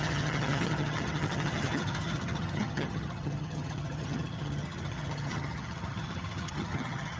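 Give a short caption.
Small diesel tractor engines running hard under load to drag a log trailer out of mud, a steady fast-pulsing engine beat.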